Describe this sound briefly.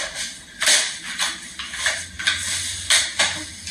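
Irregular clicks and clacks of hands fumbling with a trading-card box and hard plastic magnetic one-touch card holders clinking, a few of them louder, over a faint low hum.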